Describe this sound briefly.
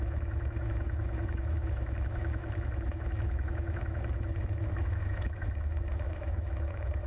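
Harley-Davidson Fat Bob's V-twin engine rumbling at low town speed.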